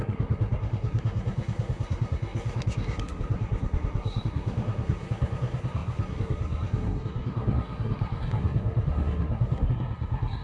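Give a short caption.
Motorcycle engine running steadily under way, a continuous low throb.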